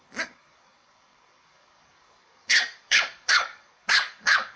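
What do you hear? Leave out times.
Lhasa apso puppy barking.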